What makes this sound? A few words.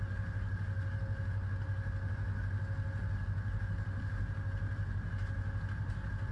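diesel locomotive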